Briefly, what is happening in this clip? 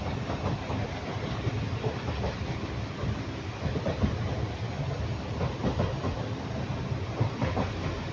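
Train running along the track, with the continuous rumble and clickety-clack of wheels over rail joints.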